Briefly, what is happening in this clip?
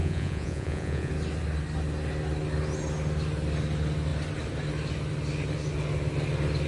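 A steady low engine drone, with a few faint clicks over it.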